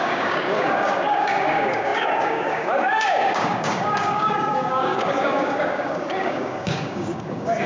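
Players and spectators shouting and calling in a large, echoing indoor soccer hall, with a few sharp thumps of the ball being kicked, the clearest about seven seconds in.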